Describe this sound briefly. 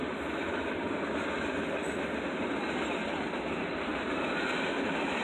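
Freight cars of a Norfolk Southern freight train rolling past, a steady rumble and rattle of wheels on the rails.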